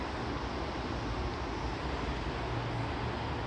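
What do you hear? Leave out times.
Steady road-traffic noise: a low rumble under an even hiss.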